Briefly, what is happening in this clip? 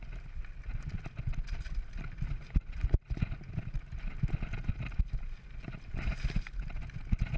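Mountain bike descending rough, stony singletrack: tyres crunching over loose rock and the bike rattling with constant small knocks, under a heavy wind rumble on the handlebar-mounted camera's microphone.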